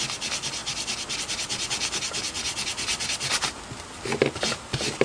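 A small carbon disc from a sewing-machine foot pedal's carbon pile being rubbed quickly back and forth on a textured paper towel, a rapid scratchy scrubbing of about eight strokes a second that stops a little before three and a half seconds in, followed by a few short handling sounds near the end. The rubbing scours burned carbon deposits off the disc face.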